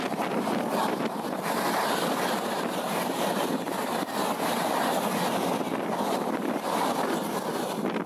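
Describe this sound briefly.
WAP-7 electric locomotive sounding its shrill horn as it storms past at speed.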